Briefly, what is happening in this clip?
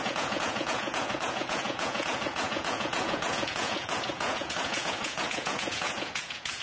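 Small-arms gunfire as covering fire.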